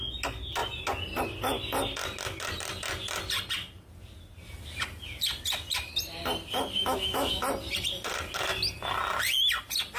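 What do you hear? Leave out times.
Javan myna singing: fast runs of sharp clicking notes and chatter in bursts, with short pauses between phrases and a few gliding whistled notes.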